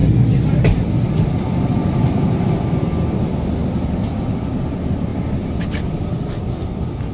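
Steady low hum of indoor store ambience, with one sharp knock about a second in.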